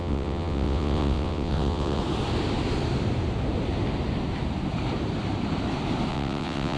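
Ocean surf breaking and washing over the rocks, a loud steady rush, with wind buffeting the microphone.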